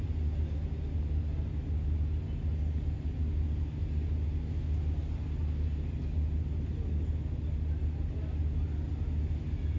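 Steady low drone of the KMP Legundi ferry's engines while under way, even in level throughout.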